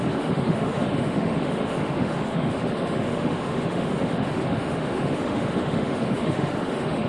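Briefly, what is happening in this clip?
Steady rushing noise inside a moving truck's cab: the heater fan blowing on the windshield to keep it from fogging, together with tyre and road noise on a wet, snowy highway.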